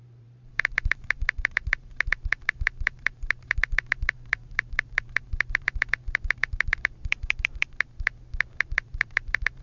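Smartphone on-screen keyboard clicks as a message is typed: a fast, uneven run of short, sharp clicks, several a second, starting about a second in and stopping abruptly near the end.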